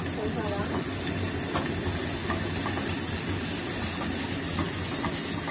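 Chopped garlic and sliced spring onion sizzling steadily in hot oil in a small nonstick saucepan, with a spatula stirring and scraping the pan now and then.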